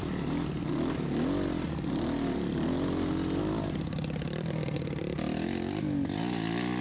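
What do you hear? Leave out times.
Trail motorcycle engine revving up and down over and over, the throttle blipped again and again as the bike picks its way slowly over large loose rocks.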